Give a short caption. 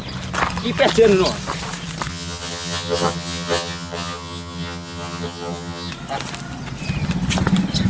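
A small motorcycle engine approaching.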